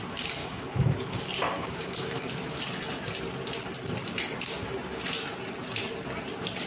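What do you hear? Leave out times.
Steady rushing hiss, like running water.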